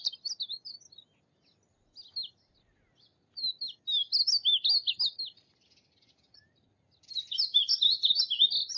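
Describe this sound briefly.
Male painted bunting singing.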